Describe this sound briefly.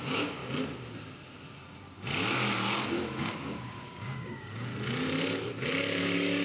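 Monster truck engine revving hard and dropping back again and again as the truck drives around the dirt track.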